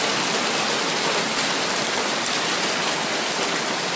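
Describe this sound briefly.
Heavy rain falling steadily on a backyard patio and garden, with scattered sharper drop hits close by.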